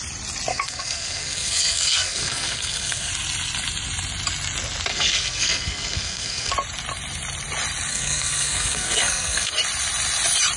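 Food frying and sizzling in a shallow pan over a campfire, with a metal spatula stirring and scraping against the pan in scattered clicks and scrapes.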